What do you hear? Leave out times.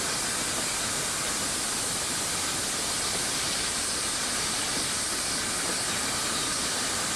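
Steady rushing noise of a steam-hauled train on the move, heard from an open carriage window, with the hiss and exhaust of the three locomotives at its head blending into one continuous sound.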